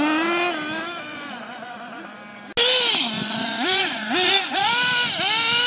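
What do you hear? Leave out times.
Small nitro engine of an RC off-road buggy revving, its pitch rising and falling over and over as the throttle is worked.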